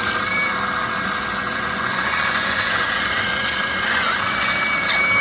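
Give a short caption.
Electric-motor-driven hydraulic piston pump of a scale RC excavator whining, its pitch dipping and wavering as the boom and bucket work under load, with a few short clicks and knocks.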